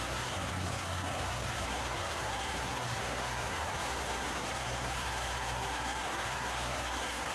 ambiente day rain loud vehicle
Rain ambience with a vehicle in background that is driving away
ambience, atmosphere, atmospheric, background-sound, day, far-away, field-recording, rain, soundscape, summer, summer-time